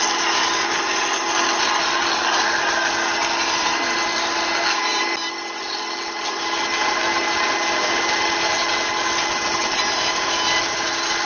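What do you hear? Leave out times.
Band saw running steadily, its narrow blade cutting a curved line through a cardboard template. Before the saw comes in, a few knocks from timber beams being handled.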